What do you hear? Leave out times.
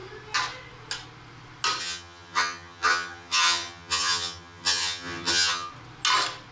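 Spoon stirring pili nuts in a cooking pot.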